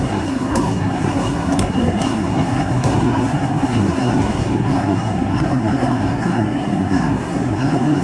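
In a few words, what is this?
rooster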